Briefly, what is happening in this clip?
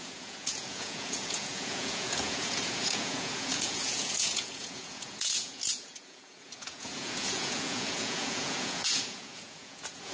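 Steady rush of a fast-flowing river, with scattered sharp snaps and knocks as sticks and brush are broken and handled close by.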